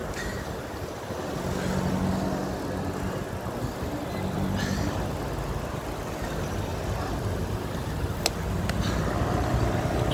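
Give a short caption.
Wind rumbling on the microphone of a camera riding on a moving bicycle, over road traffic noise.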